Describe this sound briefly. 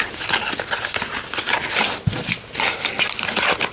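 A small cardboard box being opened by hand, its inner box sliding out: a run of cardboard scraping and rubbing with light clicks and knocks.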